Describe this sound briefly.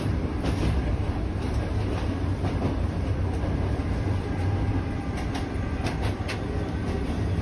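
Cairo Metro Line 1 Alstom 1981-stock (5700 series) train running at speed, heard from inside the carriage: a steady low rumble with the clickety-clack of wheels on rail joints.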